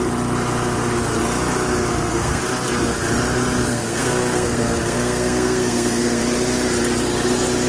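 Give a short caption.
Homemade push mower's 8.5 hp Briggs & Stratton engine, taken from a pressure washer, running steadily at working speed while cutting grass. Its pitch wavers slightly under load.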